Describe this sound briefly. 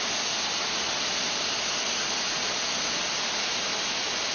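Black 5 steam locomotive standing with its safety valves blowing off: a loud, steady rush of escaping steam that does not change, the sign of a boiler at full working pressure.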